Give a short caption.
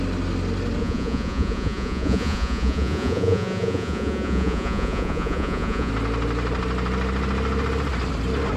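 Single-seater racing car engine running and pulling up through the gears.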